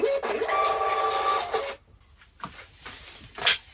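Munbyn 4x6 thermal label printer running for about two seconds with a steady whine as it feeds out a shipping label, then stopping. A single sharp click follows near the end.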